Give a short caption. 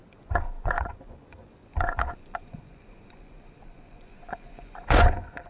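Underwater sounds.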